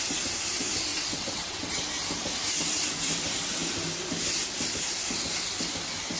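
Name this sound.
milking equipment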